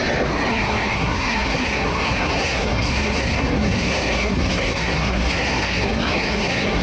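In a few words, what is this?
horn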